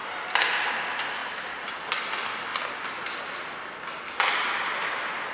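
Ice hockey play in a rink: sharp knocks of sticks and puck, with two louder bangs about half a second in and near the end, each ringing on in the arena's echo.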